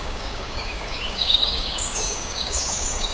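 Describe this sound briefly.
Birds chirping in short, high, irregular calls over a steady background hiss.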